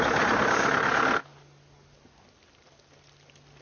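Safari vehicle driving, a steady rush of engine, road and wind noise that cuts off abruptly about one and a half seconds in. After that there is near silence with only a faint, steady low hum.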